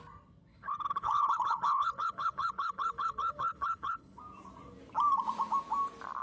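Zebra dove (perkutut) calling: a fast run of short staccato coos, about six a second for some three seconds, then after a pause a shorter run ending in a brief held note.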